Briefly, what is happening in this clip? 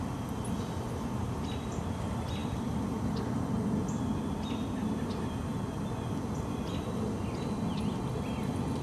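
Wild birds chirping, short high calls scattered here and there, over a steady low rumble of outdoor background noise.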